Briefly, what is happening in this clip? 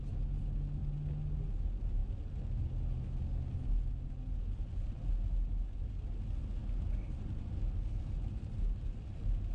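Car cabin noise while driving on a wet road in the rain: a steady low rumble with a hiss spread over it.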